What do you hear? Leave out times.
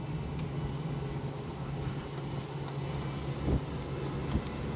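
Kubota ARN98 six-row combine harvester running and driving on its rubber tracks with a steady diesel engine hum. It grows louder as it comes close.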